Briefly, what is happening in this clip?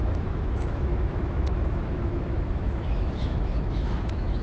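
Outdoor ambience: a steady low background rumble.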